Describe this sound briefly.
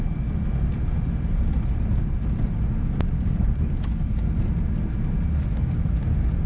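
Cabin noise inside a Boeing 777-300 taxiing at walking-to-jogging pace: the jet engines at taxi power as a steady low rumble, with a faint steady high whine.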